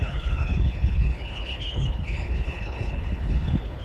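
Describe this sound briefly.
Class 56 diesel locomotive's Ruston-Paxman V16 engine running with a low rumble, with short high-pitched squeals of rail wheels on the sidings.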